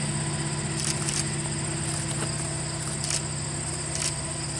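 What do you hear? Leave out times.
Diesel locomotive of an ore train working in the distance: a steady low engine drone that dips.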